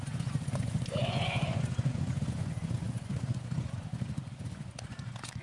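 Racehorses galloping past on turf, their hooves making a dense low rumble that swells about one and a half seconds in and then fades as the field moves away. A short rising-and-falling call cuts through about a second in.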